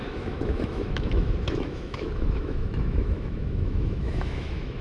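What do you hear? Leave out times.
Hockey skate blades scraping and carving on rink ice in repeated swells, with a few sharp clacks of sticks and puck.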